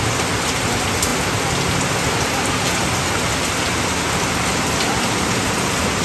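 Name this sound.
rain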